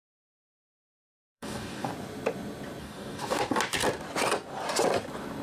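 Silence at first. Then, after about a second and a half, a low background hiss and a quick run of sharp clicks and crinkles as plastic packaging and a silicone mold are handled on a cutting board.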